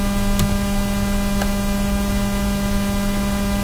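Steady electrical mains hum picked up by the recording, with a strong low tone and fainter overtones above it, and two faint clicks about half a second and one and a half seconds in.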